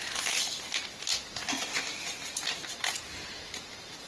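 Scissors snipping a small diagonal notch into the taped spine of a clear plastic insert: a few short, sharp snips, the loudest about a second in, with light crinkling of the plastic between them.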